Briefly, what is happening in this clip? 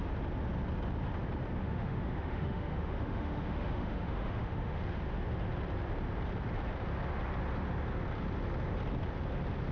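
Steady wind rush and road noise from a vehicle moving along a street, strongest in the low rumble, with a faint steady engine tone underneath.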